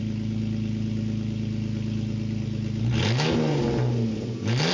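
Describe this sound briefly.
2015 Jeep Wrangler JK's 3.6-litre V6 run with no muffler at all.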